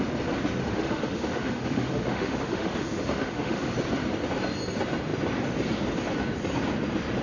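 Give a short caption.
Container freight train's loaded flatcars rolling past steadily, steel wheels running on the rails.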